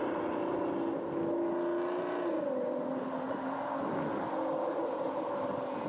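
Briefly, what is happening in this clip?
2017 Aston Martin Vanquish S's V12 engine and exhaust running as the car drives past at low speed and moves away.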